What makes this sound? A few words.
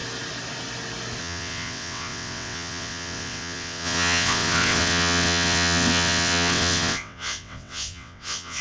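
ratchet wrench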